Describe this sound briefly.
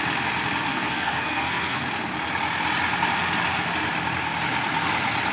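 Farm tractor's diesel engine running steadily as it pulls a heavily loaded sugarcane trolley.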